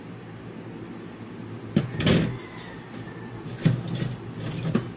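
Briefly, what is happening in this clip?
A few knocks and clatters of household objects being handled.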